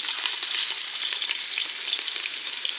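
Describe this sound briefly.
Whole spices crackling in hot oil in an aluminium pot, with scattered clicks and clinks.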